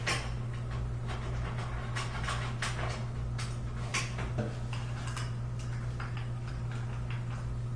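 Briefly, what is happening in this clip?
Small clicks, taps and knocks of day bed brackets and frame parts being handled and fitted.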